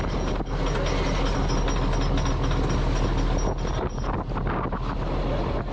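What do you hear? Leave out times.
Fishing trawler's engine running steadily, a constant low hum under a dense rushing noise, with a few faint knocks.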